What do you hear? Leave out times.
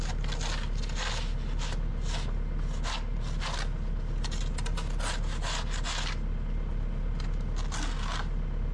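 Loader engine idling steadily.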